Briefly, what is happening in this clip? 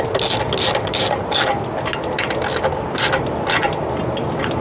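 Hand ratchet wrench clicking in quick runs of strokes with short pauses between them, as a fastener is worked.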